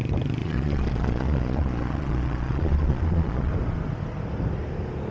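Wind buffeting the microphone of a small action camera on a moving bicycle: a loud, steady low rumble with a hiss above it.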